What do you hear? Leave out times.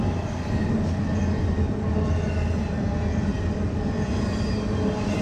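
Double-stack intermodal well cars of a freight train rolling past: a steady rumble of steel wheels on the rails.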